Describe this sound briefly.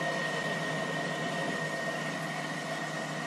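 Papad-making conveyor machine running.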